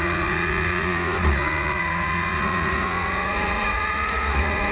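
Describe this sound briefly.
1999 Yamaha R6's 600 cc inline-four engine at racing revs, pitch climbing and falling through the gears with brief breaks at each gear change. A constant low wind rumble runs underneath.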